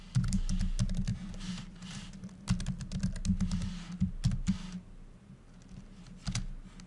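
Typing on a computer keyboard: a quick run of keystrokes in the first half, then a few scattered key presses toward the end.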